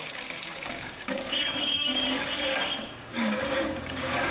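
Water poured in a stream into a large aluminium cooking pot, splashing into the spiced oil base already in it, with a knock about a second in.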